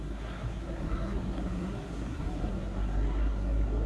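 A motor engine running with a steady low rumble and hum, growing slightly louder toward the end, with faint distant voices behind it.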